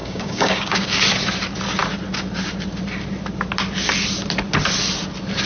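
Sheets of paper rustling and sliding over one another as they are laid on top of each other, in soft swishes with a few light taps.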